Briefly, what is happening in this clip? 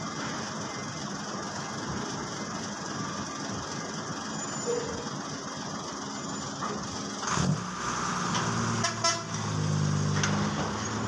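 Diesel cargo truck driving onto a ferry's steel-grid car deck.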